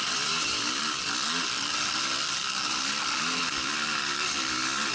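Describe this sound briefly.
Racing quad (ATV) engine at full race pace, heard from on board, its pitch rising and falling without pause as the throttle opens and closes and the gears change. A steady rushing hiss runs underneath.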